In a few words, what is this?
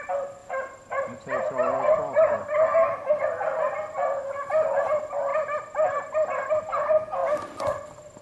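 beagles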